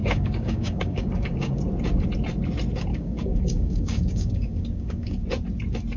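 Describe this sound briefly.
Mouth chewing and crunching a crispy fried cauliflower bite, with many small crackling crunches throughout.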